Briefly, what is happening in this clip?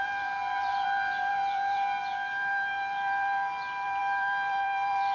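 Several outdoor warning sirens, the nearest a Federal Signal 2001-130 rotating siren, sounding the steady Alert signal together as overlapping held tones.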